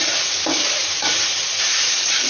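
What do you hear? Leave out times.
Chicken pieces sizzling as they sauté in oil with garlic and onion in a metal wok.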